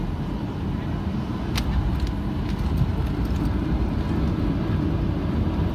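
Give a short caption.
Jet airliner cabin noise on final approach: steady low rumble of the engines and airflow with a faint steady whine.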